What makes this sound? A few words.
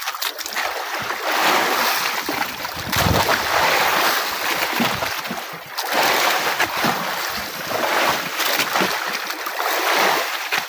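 wind and waves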